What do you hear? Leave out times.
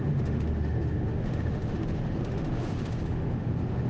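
Interior of a 2002 Blue Bird transit bus under way: its Cummins ISC inline-six diesel and Allison B400R automatic transmission running steadily, with a thin high whine through most of it and scattered rattles from the cabin.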